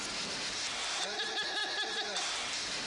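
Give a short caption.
Steady, loud background noise of a bowling alley, likely its lane machinery running.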